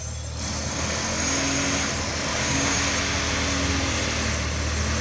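An engine droning steadily, swelling a little louder in the middle.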